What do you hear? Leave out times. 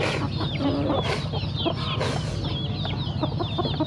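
A flock of chickens feeding on grain: hens clucking over a constant chatter of short, high, falling cheeps, with a few sharp clicks.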